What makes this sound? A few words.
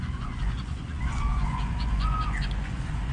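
cat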